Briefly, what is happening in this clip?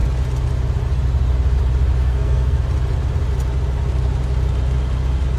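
Truck engine running with a steady low drone, mixed with road noise, heard from inside the cab while driving.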